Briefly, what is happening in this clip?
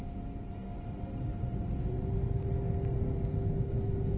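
Train running, with a steady low rumble and faint whining tones.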